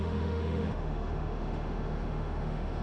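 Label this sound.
loader engine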